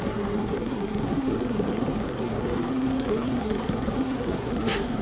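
A steady engine hum, running evenly at idle with a constant low drone and steady tone. One sharp click about four and a half seconds in.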